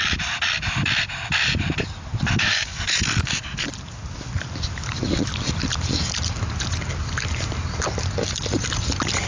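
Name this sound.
dog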